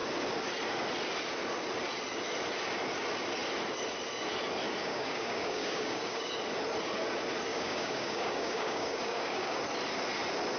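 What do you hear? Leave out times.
R62A subway train running at speed, with a steady loud noise of wheels on rail throughout.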